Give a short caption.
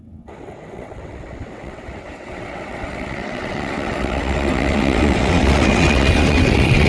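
E7 series shinkansen passing through a station at speed without stopping.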